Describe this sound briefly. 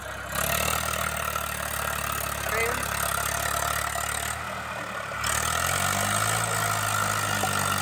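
Eicher diesel tractor engine running.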